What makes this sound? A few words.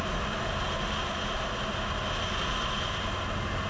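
motorcycle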